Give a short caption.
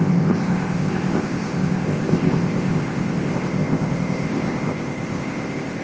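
Towing motorboat's engine running steadily at speed, its hum holding one pitch, over a rush of wind and churning wake water.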